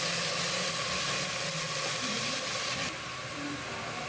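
Raw chicken pieces sizzling in hot oil in a stainless steel pot: a steady hiss that eases a little about three seconds in.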